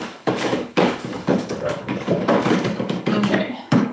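Indistinct low talking along with handling noise as a painted ceramic jar is worked over at a table. There is a sharp knock about a second in and another just before the end.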